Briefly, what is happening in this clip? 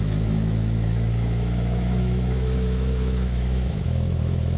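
Sport motorcycle engine pulling away and accelerating through the gears: the engine note climbs.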